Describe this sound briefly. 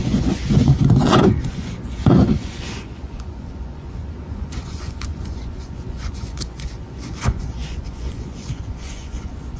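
Rustling and rubbing of aran yarn handled close up as tails are knotted and pulled through the stitches of a crocheted piece.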